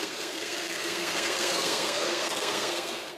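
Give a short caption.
Some two thousand small steel balls rattling and clattering against one another as their tray is shaken, over a steady mechanical hum.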